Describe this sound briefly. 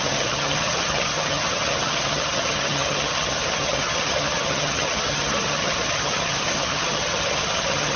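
Small cascade of water pouring steadily over rocks into a pond, an even rushing and splashing.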